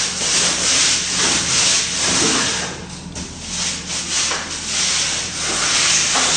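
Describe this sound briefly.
Paintbrushes dragged back and forth over a plastered wall as paint is brushed on: a run of quick, scratchy, hissing strokes.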